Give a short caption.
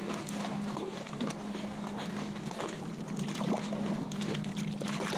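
Water splashing and trickling in many small, irregular splashes: a hooked trout thrashing at the surface while being played in on a fly rod.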